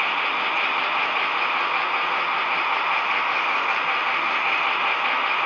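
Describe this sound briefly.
Steady whirring, rolling noise of a model train running along the track, picked up by a camera riding on the train itself.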